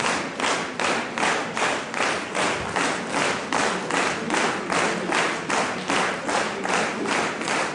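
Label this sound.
audience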